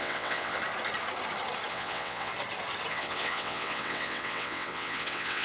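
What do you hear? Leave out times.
Vintage Lego electric train running on plastic track: a steady whirr of its small motor and gears with a light rattle of wheels on the rails. It swells and fades as the train circles nearer to and farther from the microphone.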